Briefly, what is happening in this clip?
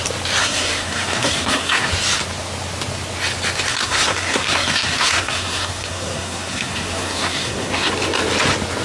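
Pages of a spiral-bound paper journal being turned by hand: irregular crisp rustles and flaps of paper.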